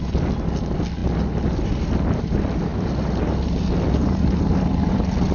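Formula Offroad buggy's engine running steadily at low revs, a low drone, while the car sits stuck partway up a steep gravel hill climb.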